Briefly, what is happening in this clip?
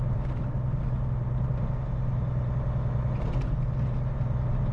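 Semi truck's diesel engine heard from inside the cab, running steadily with a constant low drone.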